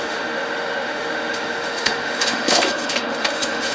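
Light clicks and knocks of a small circuit board and soldering tools being handled on a wooden desk, a few scattered from about halfway in, the loudest a brief clatter just under three seconds in. A faint steady hum runs underneath.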